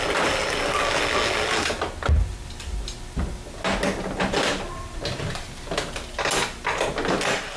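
Cordless drill driving a screw through a TV-mount bracket into the back of a flat-screen TV, running steadily for about two and a half seconds. Then scattered clicks and knocks, with a dull thump about two seconds in, as the metal bracket and screws are handled.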